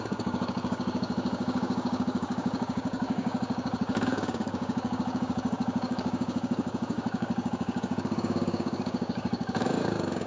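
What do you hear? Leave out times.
Royal Enfield single-cylinder motorcycle engine running at a steady idle with an even, rapid pulse, picking up briefly a few times.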